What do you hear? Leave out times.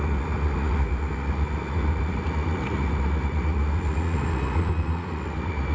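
A vehicle's engine running with a steady low rumble.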